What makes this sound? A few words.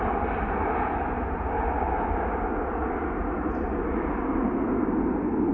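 jet airliner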